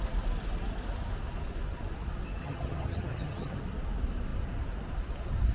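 Outdoor city ambience: a steady low rumble of road traffic, with a short faint high chirp about three seconds in.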